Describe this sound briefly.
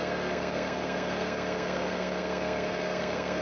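Honda EX800 portable generator's small four-stroke engine running at a steady, even speed after standing unused for five or six months.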